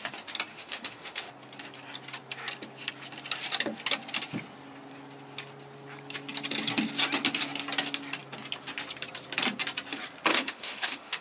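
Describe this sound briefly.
Dogs' claws clicking and scrabbling on wooden deck boards as two dogs play-wrestle: a dense run of quick taps and scuffs. A low steady hum comes and goes underneath.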